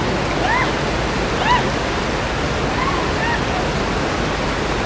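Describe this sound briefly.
Creek rapids rushing steadily as white water pours over rocks, with a few short, high rising-and-falling calls over the top.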